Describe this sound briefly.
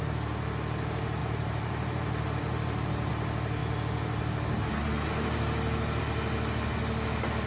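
Scrap-car baler's hydraulic power unit running steadily with a low, multi-toned hum while the press lid closes down on a car body.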